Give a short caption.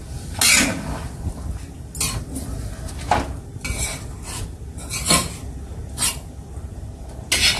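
A spoon knocking and scraping against a stainless steel pan as a watery chicken curry is stirred.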